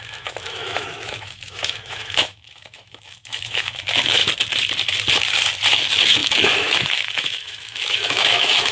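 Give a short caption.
Plastic wrap being picked and peeled off a Blu-ray case in small pieces, crinkling and crackling irregularly.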